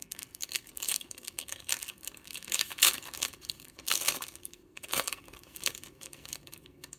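Foil wrapper of a trading card pack being crinkled and torn open by hand: a run of irregular crackles, loudest around three to five seconds in, settling down near the end.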